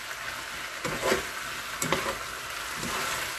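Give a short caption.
Blood sausage and vegetables sizzling steadily as they are stir-fried in a frying pan, with irregular clicks and scrapes of a metal spoon and chopsticks against the pan as the food is tossed.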